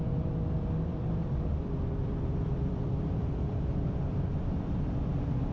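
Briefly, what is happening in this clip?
Cabin noise of a Mercedes-AMG CLS 53's 3.0-litre inline-six at steady Autobahn cruising speed: a loud, even low road and wind drone with a faint engine hum that shifts pitch slightly a few times. The interior noise is very loud, which the driver thinks comes from poor sealing on the car's right side.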